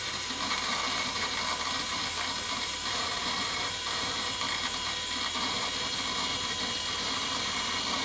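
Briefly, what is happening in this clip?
Old Pentium III desktop PC running steadily as Windows ME loads, its cooling fans and hard drive whirring with a high-pitched whine over a low hum.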